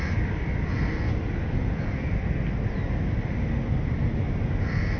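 Steady low rumble of distant city traffic, with short bird calls three times: at the start, about a second in and near the end.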